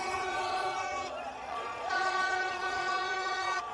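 A large vehicle's horn sounding two long, steady blasts, each about a second and a half, with a short gap between, over the noise of a crowd.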